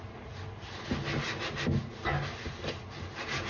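Old kitchen sponges coated in dry scouring powder being squeezed and rubbed in gloved hands: a dry, scratchy crunching that starts about half a second in, with two louder crackles about one and a half seconds in, then softer rubbing strokes.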